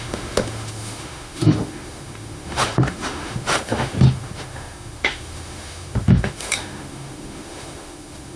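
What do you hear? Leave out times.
A rubber mallet knocking a chrome exhaust silencer can onto the downpipe of a Triumph America motorcycle. First come scattered knocks and clunks.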